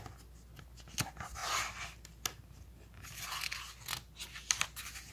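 A page of a large hardcover picture book being turned by hand: faint rustling and crinkling of the paper in a few soft patches, with a few sharp ticks.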